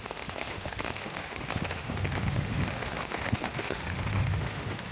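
Heavy rain falling on stone paving: a dense, even hiss with many sharp little drop hits close by.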